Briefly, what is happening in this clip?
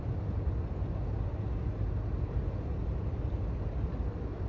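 Steady low background rumble.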